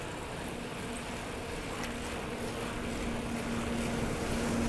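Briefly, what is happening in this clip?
Two cars passing on the road.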